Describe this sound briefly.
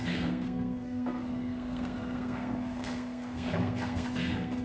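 Auger filler powder packing machine running.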